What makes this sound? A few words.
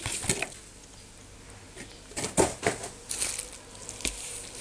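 bubble wrap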